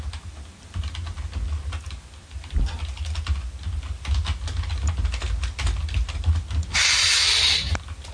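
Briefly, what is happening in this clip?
Computer keyboard typing: scattered light key clicks over a low steady hum.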